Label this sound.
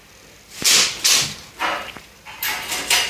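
tools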